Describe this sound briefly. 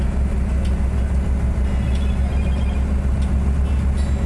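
Steady low rumble of a vehicle under way, with scattered small clicks and a few brief high squeaks.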